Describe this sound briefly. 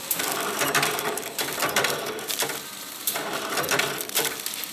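Automatic flow-wrapping packaging machine running.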